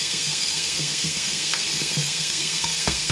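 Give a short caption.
Kitchen tap running steadily into a stainless steel sink.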